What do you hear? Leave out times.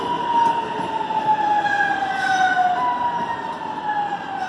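CPTM Series 9000 electric multiple unit running past along the platform. Its traction motors whine in several tones that fall steadily in pitch as the train slows, over the rumble of steel wheels on the rails.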